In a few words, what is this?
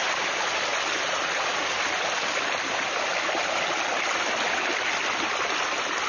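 stream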